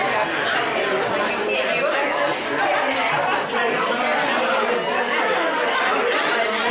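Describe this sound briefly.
Many voices chatting at once in a large hall, no single voice clear: a congregation talking among themselves before a service.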